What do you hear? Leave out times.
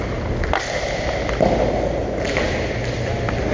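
Hockey play on a plastic rink floor: a steady rolling and scraping of players moving, broken by many sharp clacks of sticks hitting the ball or puck and each other.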